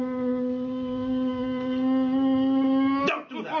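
A voice wailing in one long, steady held note, breaking a little past three seconds in into rapid, choppy sobs, about four a second.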